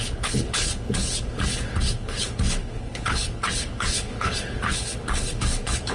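Wide flat paintbrush stroking wet watercolour wash onto paper: faint, quick repeated brushing swishes, about three or four a second.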